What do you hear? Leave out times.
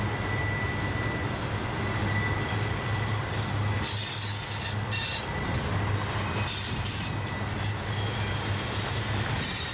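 Double-stack intermodal freight train rolling past, a continuous heavy rumble of steel wheels on rail. Over it, a steady high-pitched wheel squeal sounds as the cars take the curve.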